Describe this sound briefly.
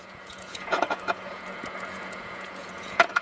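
Metal fork and chopsticks scraping and tapping against a frying pan while stirring fried rice.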